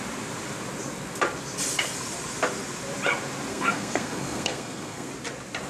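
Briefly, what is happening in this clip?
A dog barking, about ten short barks at irregular intervals, over the steady hiss of heavy wind-driven rain.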